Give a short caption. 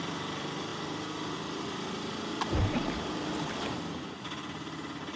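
Small three-wheeler auto-rickshaw engine sound running steadily, dubbed over toy rickshaws.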